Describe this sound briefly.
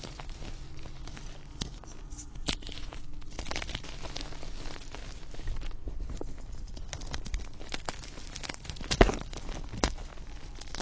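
Blocks of chalk squeezed and crumbled between bare hands into loose powder.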